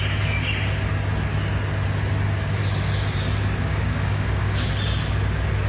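Steady low electrical hum from the microphone and sound system during a silent pause, with a few faint high-pitched sounds now and then.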